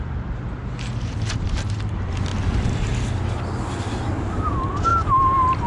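Steady low rumble of wind on the microphone and the boat, with a wavering whistled tone that starts about two-thirds through and glides up and down. Right at the end a short splash comes as a bass slaps at the lure on the surface.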